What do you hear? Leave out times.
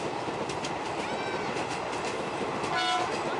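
WDG3A ALCO diesel locomotive sounding its multi-tone horn: a short toot, a quick double blast and a long blast.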